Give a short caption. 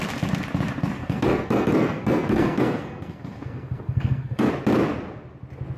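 Fireworks going off overhead in a quick, irregular series of sharp bangs with crackle after each.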